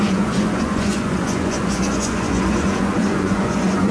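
Hand writing with a pen: a run of short, faint strokes as the terms of a worked answer are written out, over a low steady hum.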